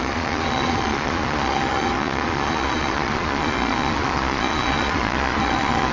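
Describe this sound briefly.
Rotopress rear-loading garbage truck running.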